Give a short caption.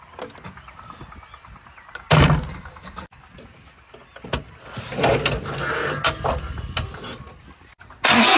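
Loud clunks and knocks from the cab door of a JCB 3DX backhoe loader being opened and shut.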